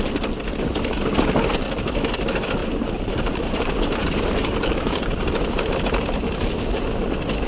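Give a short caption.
Electric mountain bike riding over a rough trail: continuous tyre noise and rattling knocks from the bike, with wind on the microphone.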